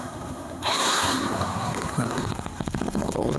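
Yamaha Mio M3's 125 cc single-cylinder scooter engine being started: a short burst of starter noise about half a second in, then the engine catches and settles into an even idle with regular firing pulses. It idles steadily on a freshly fitted camshaft; the worn old cam had made it run rough and unable to hold an idle.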